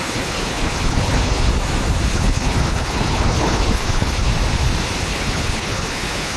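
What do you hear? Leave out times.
Cyclone wind and heavy rain: a steady rush of rain with gusts that swell louder a few times.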